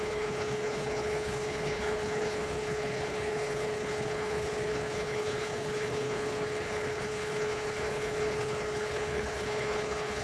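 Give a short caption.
Cummins ISC inline-six diesel engine of a bucket truck running steadily, driving the hydraulics as the aerial boom is operated, with a steady whine held over the engine's rumble.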